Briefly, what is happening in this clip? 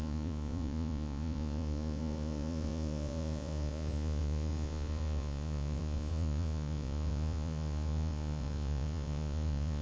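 A Volvo B7R coach's diesel engine and road noise, heard inside the passenger cabin while the coach is moving: a steady, loud low rumble. A fainter whine rises in pitch a few times.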